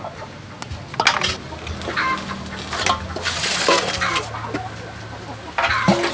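Chickens clucking, with a few sharp clinks of metal bowls and a plate being handled, the loudest about a second in and another past the middle.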